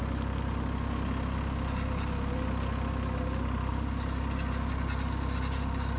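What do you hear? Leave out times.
Utility tractor's engine running steadily as the tractor drives.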